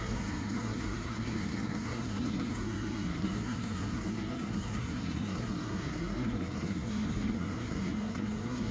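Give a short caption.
A 1980 Hoes drainage machine's air-cooled Deutz V8 diesel running steadily under load as the trencher cuts a drain through the soil.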